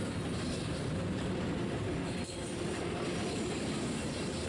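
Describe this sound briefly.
Double-stack intermodal container cars rolling past: a loud, steady rumble of steel wheels on rail, with a thin steady ringing tone over it and an occasional click.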